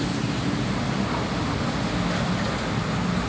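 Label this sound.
ambient noise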